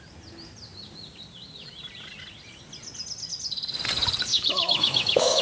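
Small birds chirping in the reeds, then a loud rapid trill of high notes, about ten a second, from a little before the middle. Near the end comes a sudden swish and a splashy burst as the angler strikes at a carp taking a floating bait and misses it.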